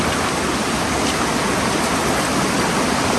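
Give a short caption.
Steady rush of water at a river sluice weir.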